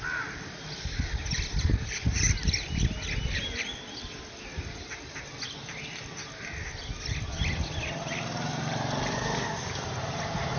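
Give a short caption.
Crows cawing now and then, a dozen or so short separate calls spread through the scene.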